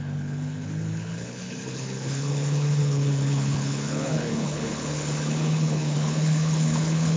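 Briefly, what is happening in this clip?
ATV engine revving hard while the quad churns in a deep mud hole.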